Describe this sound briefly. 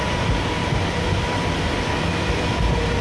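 Ventilation fans in a livestock truck running steadily, a constant drone with a steady whine and low rumble, broken by a few light knocks.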